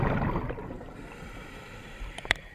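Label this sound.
water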